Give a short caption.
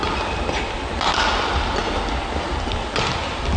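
Badminton rally.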